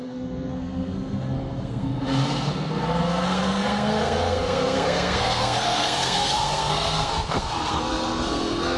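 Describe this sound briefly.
Sports cars lapping a race circuit, their engines revving up through the gears: the engine pitch climbs and drops back at each upshift, several times.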